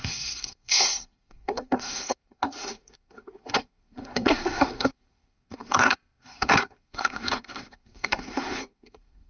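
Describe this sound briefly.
1993 McDonald's Frozen Fruit Snack Maker toy: first a string of separate hard plastic clicks, clacks and rattles as the frozen fruit pieces and the toy's parts are handled.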